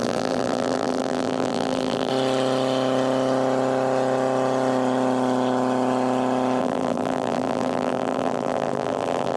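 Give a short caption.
Portable fire pump's engine running at high revs while pumping water.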